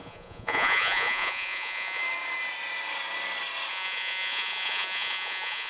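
Small cordless circular saw starting about half a second in, its motor whining up to speed, then cutting steadily through a wooden wall stud.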